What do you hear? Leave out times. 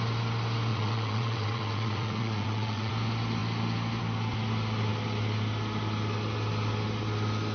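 John Deere 6930 tractor's six-cylinder diesel engine running steadily under load, driving a Kuhn FC3525DF front-mounted disc mower-conditioner that is cutting tall rye.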